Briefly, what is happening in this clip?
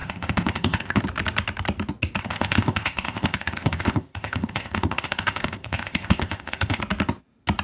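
Fast touch-typing on a Nuphy Air 75 V2 low-profile mechanical keyboard with brown tactile switches.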